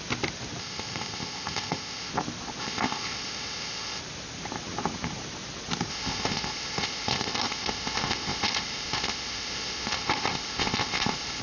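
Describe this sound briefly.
Dwarf hamster gnawing a shelled peanut: rapid, irregular tiny crunching clicks in quick clusters.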